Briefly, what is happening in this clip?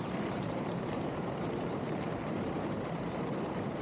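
Claas Lexion 8800 combine harvester harvesting corn, heard close to its corn header: a steady, dense noise of stalks being drawn in and snapped off over the machine's running drives, unchanging throughout.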